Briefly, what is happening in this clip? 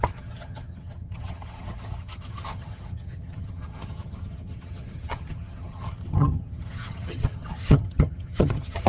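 A car wheel being pulled off its hub studs by hand: a few light clicks.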